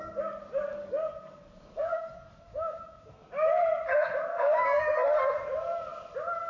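Beagles baying in short, repeated arched yelps, one hound at first and then several voices overlapping from about three and a half seconds in: the pack giving tongue as it runs a rabbit.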